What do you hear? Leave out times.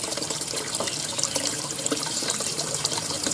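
Steady trickling of running water, with faint high chirps from small aviary birds.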